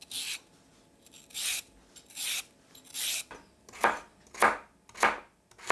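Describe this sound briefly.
Kitchen knife chopping vegetables on a wooden cutting board.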